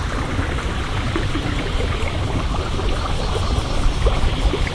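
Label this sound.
wind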